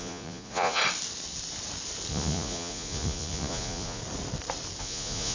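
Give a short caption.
Burning Lego plastic sizzling and hissing in open flames.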